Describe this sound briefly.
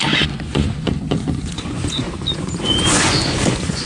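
Fishing gear being handled in a plastic kayak: scattered clicks, knocks and scraping.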